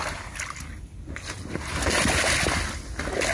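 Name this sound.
water splashing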